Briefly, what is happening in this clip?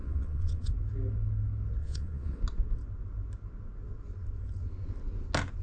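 Light, scattered clicks and taps of small hand tools and parts being handled at a repair bench.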